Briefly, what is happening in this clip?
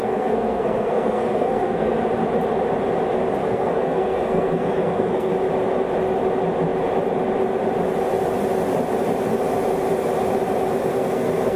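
Tokyo Metro Hanzomon Line subway train running at steady speed through its tunnel, heard from inside the passenger car: a loud, even rumble of wheels and running gear with a steady hum.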